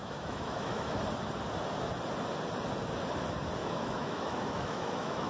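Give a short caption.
Atlantic surf breaking and washing up the beach in a steady rush.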